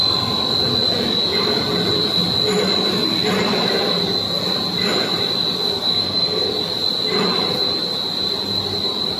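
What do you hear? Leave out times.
Core-filled pillow snack production machinery running: a steady machine din under a constant high-pitched whine.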